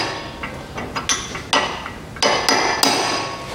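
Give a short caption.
Sharp metal clinks and taps of a hand tool on the front hub and axle nut as the cotter pin is fitted.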